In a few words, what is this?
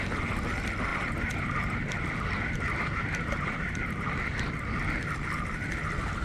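fishing reel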